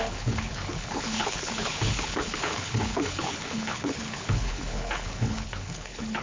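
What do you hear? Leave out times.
Minced garlic and chopped green aromatics sizzling in a nonstick frying pan while being stirred, with a steady sizzle and repeated short scrapes and taps of the utensil against the pan.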